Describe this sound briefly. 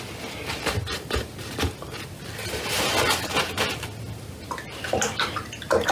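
Wet swishing and scrubbing of a watercolour brush mixing paint and water on a plastic palette, in irregular strokes.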